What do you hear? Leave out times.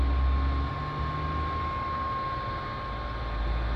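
Engine of a truck-mounted roofing crane running, a low rumble that swells and eases several times.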